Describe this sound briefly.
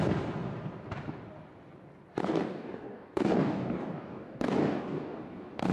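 Aerial firework shells bursting in the night sky.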